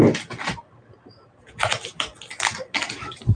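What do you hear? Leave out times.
A trading-card pack's shiny foil wrapper being torn open and crinkled by hand, a long run of crackling and tearing.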